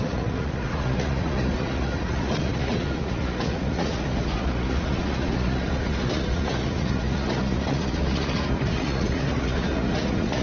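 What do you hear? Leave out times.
Freight cars of a long mixed freight train rolling past close by: a steady loud rumble and clatter of steel wheels on rail.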